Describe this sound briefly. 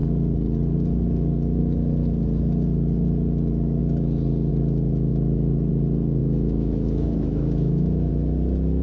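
Side-by-side UTV engine running, rising in pitch as the machine pulls away and picks up speed.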